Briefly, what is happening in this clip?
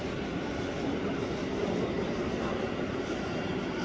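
Covered bogie freight wagons of a freight train rolling past at speed.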